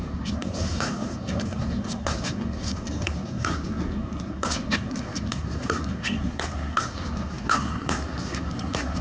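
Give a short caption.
Pickleball rally.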